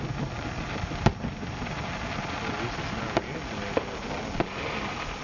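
Fireworks shells going off: a sharp bang about a second in, then three smaller bangs in the second half.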